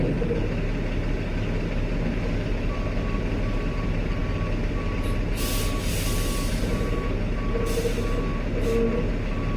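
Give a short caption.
Steady rumble of heavy diesel machinery from a large forklift and a semi truck.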